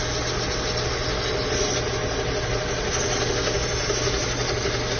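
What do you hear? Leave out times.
Variable-speed mini lathe running steadily with a motor hum while sandpaper is held against a spinning cherry-pit and resin pen blank, giving an even rubbing hiss.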